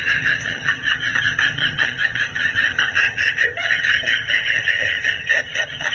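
Continuous rapid, high-pitched laughter with quick giggling pulses.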